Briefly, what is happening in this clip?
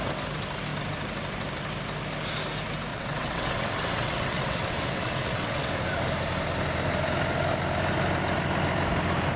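Heavy diesel machinery running steadily, its engine note shifting a few times.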